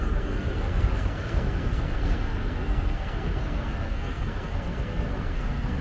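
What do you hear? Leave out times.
Busy city square ambience: a steady traffic rumble with people talking.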